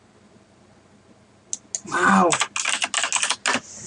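Computer keyboard typing: a quick run of about eight keystrokes in the second half, preceded by two single key clicks and a brief wordless voice sound.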